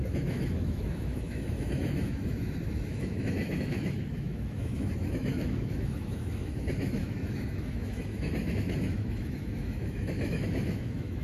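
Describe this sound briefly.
Double-stack intermodal container well cars rolling past on the rails.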